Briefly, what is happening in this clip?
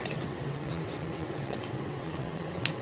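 Dogs eating wet food of chicken, rice, beans and vegetables in beef broth off a tile floor: chewing and licking with many small sharp clicks and taps throughout, over a steady low hum.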